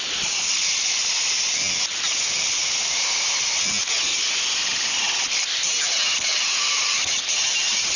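Steady hissing of steel being cut on a worn snow plow bracket, with the cut pausing briefly about four times.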